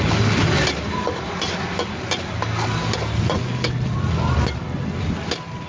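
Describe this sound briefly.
Wide rice noodles sizzling in a hot steel wok while a metal ladle stir-fries them, scraping and clinking sharply against the wok over and over.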